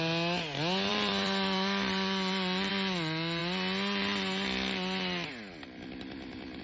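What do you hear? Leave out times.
Chainsaw cutting into a tree trunk at full throttle, its pitch dipping as it bogs under load.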